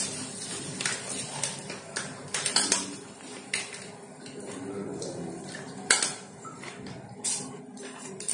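Metal spoon scraping and clinking against a stainless steel plate while eating: irregular light clinks, a few louder ones in the second half.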